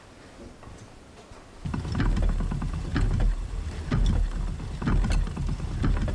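Wooden treadle spinning wheel set going about one and a half seconds in, then running with a low rumble and a regular knock about once a second as wool is spun onto the bobbin.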